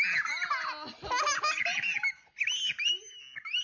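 Young child laughing and squealing in several high-pitched bursts.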